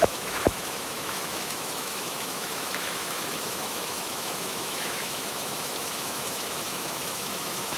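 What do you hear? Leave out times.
Steady rain falling, pattering on the tent fabric and the truck bed.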